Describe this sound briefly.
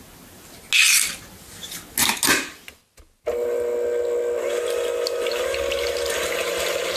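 A couple of short, sharp clatters.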